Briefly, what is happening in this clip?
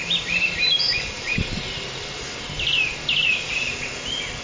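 Songbirds chirping and singing on and off over a faint steady insect drone, with wind buffeting the microphone in low rumbles now and then.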